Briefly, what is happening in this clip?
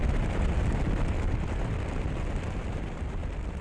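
Strong wind buffeting the microphone.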